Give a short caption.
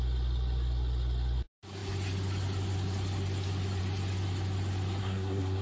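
Truck-mounted borewell drilling rig running under load with a loud, steady heavy drone while it drills.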